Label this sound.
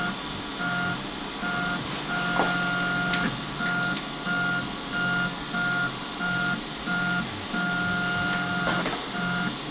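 3D printer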